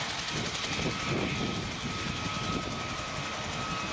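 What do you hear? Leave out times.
Bell 47 helicopter's two-bladed main rotor and piston engine at takeoff power as it lifts off and flies overhead.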